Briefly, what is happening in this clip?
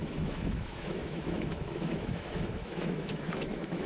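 Mountain bike rolling downhill over a rough stone-paved lane: a steady rumble of the tyres on the stones, with sharp clacks and rattles from the bike at the bumps.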